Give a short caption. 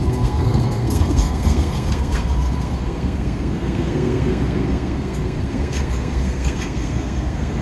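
City street traffic.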